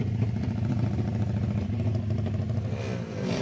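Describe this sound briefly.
Drag-racing motorcycle engines revving.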